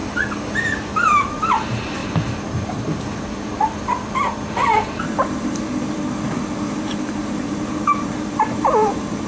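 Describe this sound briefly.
Four-week-old Cairn terrier puppies whimpering: short, high-pitched whines, some sliding up or down in pitch, coming in scattered clusters.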